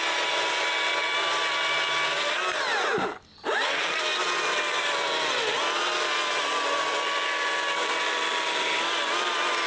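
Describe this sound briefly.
Stihl MSA 200 C battery chainsaw cutting through a log: a steady electric whine with the chain rattling through the wood, in five runs with short pauses between them, the pitch sagging and recovering as the saw starts and stops.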